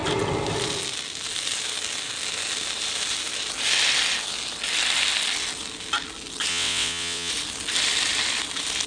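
Squid skewers sizzling in oil on a flat iron griddle while a metal spatula presses them flat, with scraping against the griddle in the first second. The sizzle swells and fades a few times, with a few sharp pops.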